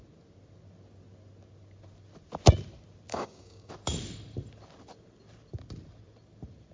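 A football kicked hard off artificial turf close by: one sharp, loud thud, followed by several lighter knocks and thuds over the next few seconds.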